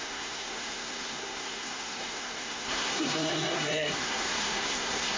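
Heavy monsoon rain falling steadily, growing louder about three seconds in. Shortly after, a brief voice-like call stands out over the rain.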